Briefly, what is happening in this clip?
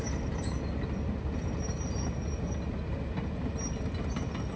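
Kobelco SK260LC crawler excavator running under load while digging soil, its diesel engine a steady low drone.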